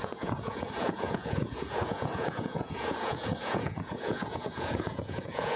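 Passenger train running at speed: a steady rumble with dense, rapid rattling and clatter from the wheels and carriage.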